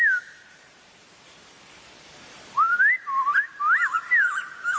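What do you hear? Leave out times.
White-crested laughingthrush singing: loud, repeated phrases of quick rising whistled notes, several to a phrase.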